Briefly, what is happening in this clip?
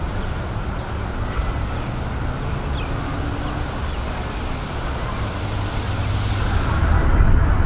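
Outdoor ambience: wind rumbling on the microphone.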